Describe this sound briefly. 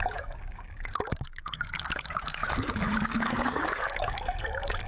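Water rushing and gurgling around an underwater GoPro housing moving with a sailing yacht, rising and falling in surges with many short splashy clicks as the camera breaks the surface.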